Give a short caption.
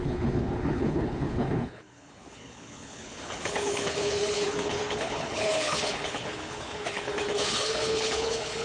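Commuter train: first the steady rumble heard inside a moving car.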